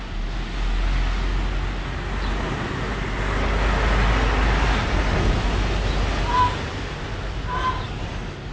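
Outdoor background noise: a steady low rumble under a rushing hiss that swells in the middle. Three short chirps come near the end.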